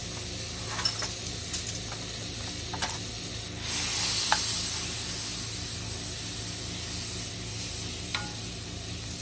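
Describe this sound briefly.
A stick of butter melting and sizzling in a nonstick frying pan, stirred and pushed around by a wooden spatula that taps lightly against the pan a few times.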